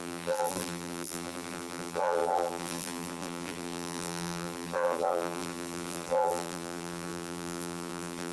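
A dog barking in short single and double barks, four times, over a steady low hum.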